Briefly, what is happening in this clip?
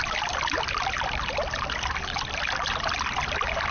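Small creek trickling and babbling steadily.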